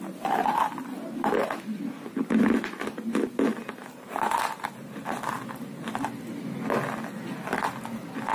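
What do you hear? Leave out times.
Close-up crunching and chewing of hard, dry roasted nakumatt lumps: loud sharp crunches as pieces are bitten.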